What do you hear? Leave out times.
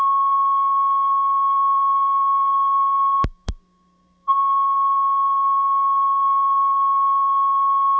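Steady single-pitch line-up reference tone recorded with colour bars at the head of a broadcast videotape.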